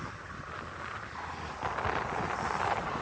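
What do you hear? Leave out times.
Street traffic: a vehicle passing on the road.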